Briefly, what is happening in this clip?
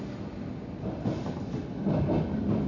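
Inside a Stockholm Metro C6 car.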